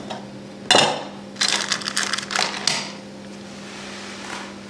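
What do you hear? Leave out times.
Metal jewellery clattering in a tin box as a hand rummages through rings and ear plugs: one sharp clack.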